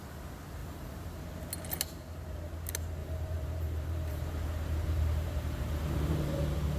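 A steady low rumble that builds up over the last few seconds, with a few light metallic clicks about one and a half seconds in and one more about a second later.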